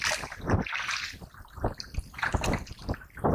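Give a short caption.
Water sloshing and splashing in irregular bursts.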